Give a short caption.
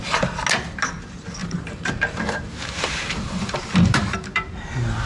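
Scattered clicks, knocks and rubbing of gloved hands working among plastic parts and wiring in a car's engine bay, drawing a freshly unscrewed oxygen sensor and its wire up out of the bay.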